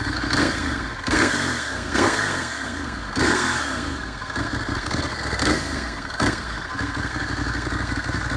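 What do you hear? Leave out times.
A stock-exhaust 2015 Ducati Monster 821.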